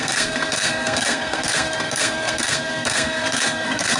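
Turn counter on a 3D-printed coil winder clicking once per turn as the coil former spins, about two clicks a second, with a faint steady hum underneath.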